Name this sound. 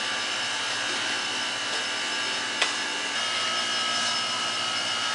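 electric motor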